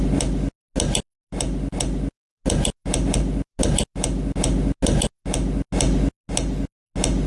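Computer mouse clicking: about twenty sharp, short clicks at uneven spacing, some in quick pairs, as mesh vertices are selected and dragged.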